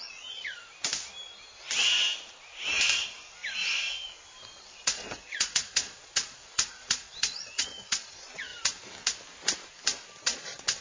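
Male superb bird of paradise displaying to a female: a few falling whistled calls and three harsh rasping calls, then a steady run of sharp clicks, about three a second, with more falling calls mixed in near the middle.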